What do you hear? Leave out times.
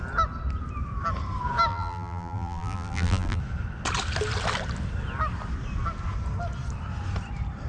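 Birds calling in a series of short, pitched honk-like calls at uneven intervals.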